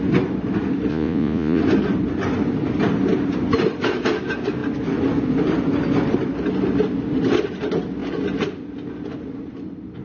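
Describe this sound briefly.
Doosan DX225LCA excavator's diesel engine running under load while its steel crawler tracks clank and rattle over the steel loading ramps and truck deck, with many irregular metallic knocks over a steady engine note.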